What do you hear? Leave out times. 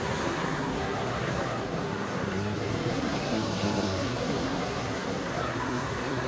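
Road traffic noise from cars and trucks stopped in a highway jam, engines running steadily.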